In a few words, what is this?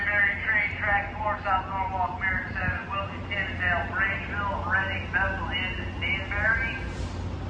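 PA announcement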